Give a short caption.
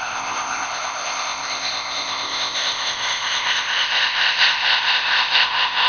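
Sound system of an MTH HO scale DM&IR 2-8-8-4 Yellowstone steam locomotive model playing fast, steady steam chuffing through its small onboard speaker.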